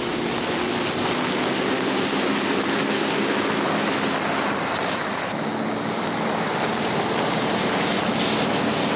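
Compact SUV driving slowly across a dirt and gravel clearing: a steady engine hum under tyre and road noise.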